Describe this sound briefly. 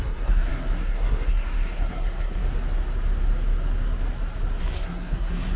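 Street traffic.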